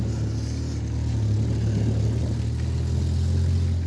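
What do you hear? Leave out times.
Engine of an open-top off-road vehicle running steadily as it drives along a dirt track, heard from on board; the engine note swells a little.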